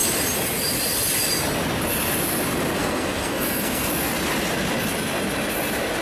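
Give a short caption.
Freight cars of a Union Pacific mixed freight train rolling past close by, a steady loud noise of steel wheels running on the rails.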